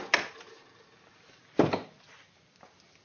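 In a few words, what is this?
hammer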